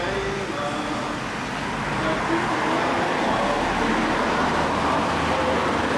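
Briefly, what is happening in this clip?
Outdoor background noise: a steady low rumble under an even wash of noise, with faint scattered voices of people standing about.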